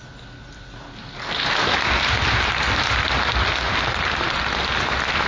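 Audience applause breaks out about one and a half seconds in, after a faint lingering tone from the orchestra's last note, and carries on as dense, steady clapping.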